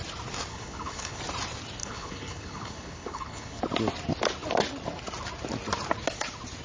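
Domestic fowl clucking: a few short, sharp calls about halfway through and two more near the end, over steady outdoor background noise.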